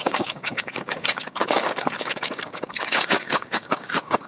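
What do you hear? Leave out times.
Close-miked eating sounds: fingers squishing and mixing rice with curry on a plate, and wet chewing and lip-smacking, heard as a run of many irregular sharp clicks.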